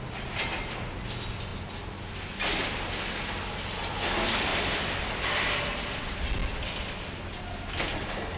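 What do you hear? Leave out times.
John Deere demolition excavator's diesel engine running with a steady low drone, with several separate crunching, clattering surges as it tears at the building's wrecked steel frame and debris falls.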